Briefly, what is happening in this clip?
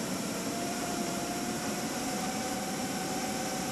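John Deere cotton picker running while harvesting.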